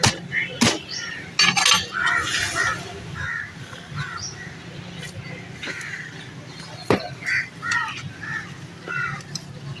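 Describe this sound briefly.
Heavy meat cleaver chopping into a beef head.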